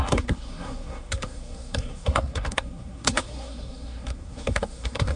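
Computer keyboard typing: short sharp key clicks in irregular runs and clusters, over a steady low hum.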